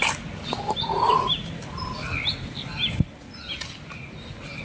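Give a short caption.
Birds calling from the trees, with many short, repeated calls overlapping, over a low rumble of wind or handling noise on the microphone.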